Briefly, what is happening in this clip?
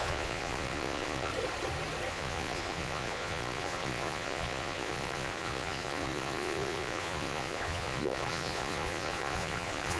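River water running steadily over rocks in a shallow pool: a steady rush of water.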